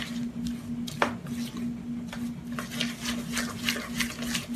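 Silicone spatula scraping and mashing creamed butter and sugar against the sides of a glass mixing bowl: a run of soft, irregular scrapes and taps, with one sharper tap about a second in. A faint steady hum runs underneath.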